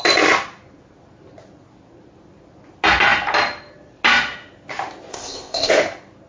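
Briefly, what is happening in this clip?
Small hexagonal glass jars clinking and knocking against a tabletop and each other as they are picked up and set down. The sharp clinks ring briefly and come in irregular clusters.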